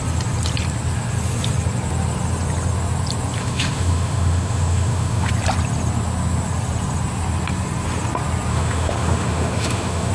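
Bare feet wading through shallow muddy water, sloshing and squelching, with scattered short clicks and splashes, the sharpest about eight seconds in.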